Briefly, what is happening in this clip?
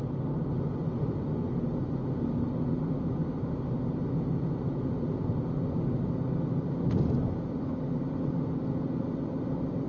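Steady road and engine noise of a car driving at highway speed, heard from inside the cabin, with one brief knock late on.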